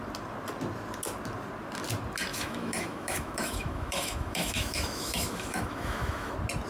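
Metal forks clinking and scraping against ceramic plates as noodles are picked up, a run of sharp, irregular clicks that starts about half a second in and thins out near the end.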